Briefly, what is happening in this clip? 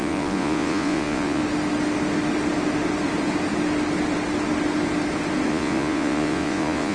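Cabin noise of a Boeing 767 taxiing, heard from inside the passenger cabin: the jet engines and airflow make a steady rumble with one constant hum running through it.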